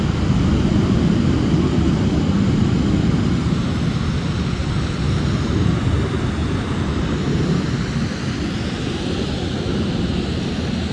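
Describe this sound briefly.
Aerobatic display aircraft flying overhead.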